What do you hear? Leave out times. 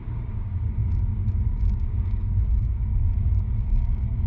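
Peugeot 208 GTi's turbocharged 1.6-litre four-cylinder engine under way at lap pace, heard from inside the cabin as a low rumble that rises and falls through the corners.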